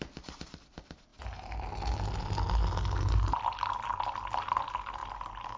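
A few light clicks of handling, then, from about one and a half seconds in, coffee pouring from a glass French press into a ceramic mug in a steady stream. The pitch of the pour rises slightly as it goes on.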